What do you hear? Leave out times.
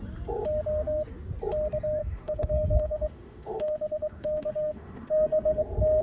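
Morse code (CW) from an amateur radio transceiver: a single steady tone keyed in dots and dashes as the operator sends 'QSL CARD VIA BURO OK? BK' on a paddle key, with faint clicks of the paddle.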